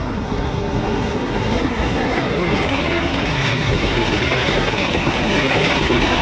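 Dash 8 Q400's Pratt & Whitney PW150A turboprop engine spooling up during start, with a high whine rising in pitch. A rushing noise builds and grows louder from about two seconds in as the engine accelerates. Wind rumbles on the microphone underneath.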